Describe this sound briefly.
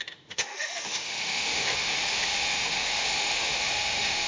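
A 2013 Ford Fiesta's engine bay running with the AC switched on.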